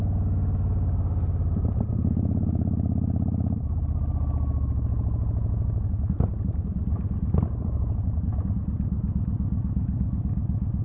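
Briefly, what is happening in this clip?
Motorcycle engine running under way.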